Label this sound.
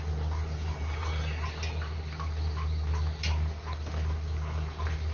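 chopsticks and pot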